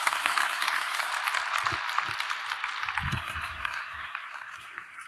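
Large audience applauding, the clapping slowly dying away and ending just before the talk resumes.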